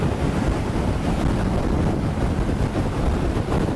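Heavy, steady wind rush on the microphone of a 2016 BMW R1200 GS Adventure riding at road speed, with the motorcycle's engine and road noise underneath.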